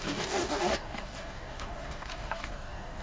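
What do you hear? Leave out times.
Handling sounds at a wooden table: soft knocks and thuds as a wooden cutting board is handled and set down.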